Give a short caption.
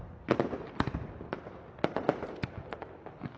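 Aerial firework shells bursting in an irregular run of sharp bangs, sometimes several in quick succession, with crackling between them.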